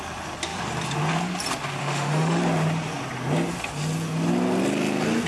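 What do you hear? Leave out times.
Modified off-road competition vehicle's engine revving hard and easing off over and over as it drives a dirt course.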